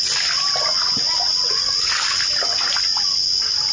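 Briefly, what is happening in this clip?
Chickens clucking and a rooster crowing.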